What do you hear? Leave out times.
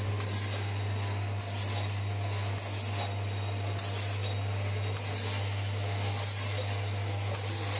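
Vertical form-fill-seal pouch packing machine running.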